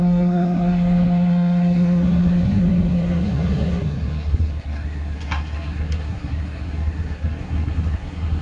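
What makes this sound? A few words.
dump truck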